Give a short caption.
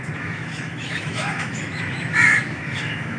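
Crows cawing.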